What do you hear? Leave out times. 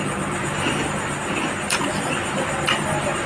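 Close-miked eating sounds.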